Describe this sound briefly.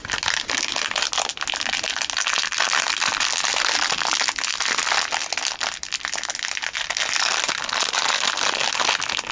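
A block of green foam-bead flossy clay handled in its clear plastic wrap: a dense, continuous crinkling and crackling of the film and the tiny foam beads.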